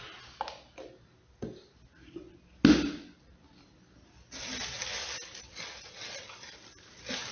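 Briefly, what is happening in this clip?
Pink plastic food containers being handled on a table: a few light knocks.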